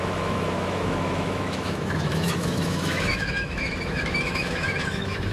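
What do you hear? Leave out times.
Case IH Magnum tractor engine running steadily under load while pulling a Horsch cultivator through the soil.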